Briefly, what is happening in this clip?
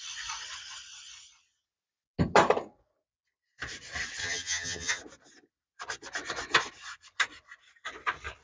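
Hand cleaning of a greasy BMW E30 motor-mount heat shield: a shop towel rubbing and wiping over the metal in short, separate strokes, with occasional sharp knocks of the part or a tool against the metal tray.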